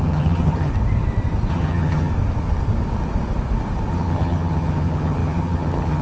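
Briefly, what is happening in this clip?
Wind rumbling and buffeting on the microphone, a steady low rumble that flutters in strength.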